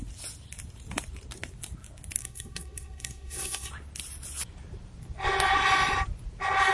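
Dry twigs and pine needles crackling and snapping as a small campfire catches. Then, about four and a half seconds in, two long blows through a blow tube into the fire, each giving a steady pitched tone about a second long, with a short pause between them.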